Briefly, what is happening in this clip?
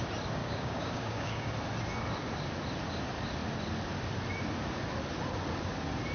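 Outdoor ambience.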